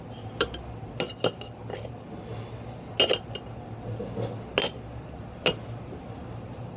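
Sharp clinks against ceramic dishes, about six of them at irregular intervals, as pieces of chicken are moved from a plate into a baking dish.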